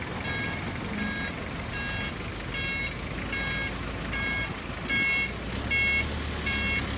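A homemade farm truck's reversing beeper sounding about once every three-quarters of a second, a short multi-tone beep each time, over its Kia engine running steadily underneath.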